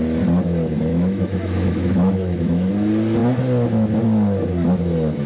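Toyota Starlet's carburetted four-cylinder engine being revved up and down repeatedly, its pitch rising and falling several times. The engine is still being set up and the owner finds it a bit sluggish, which he thinks may be the carburettor.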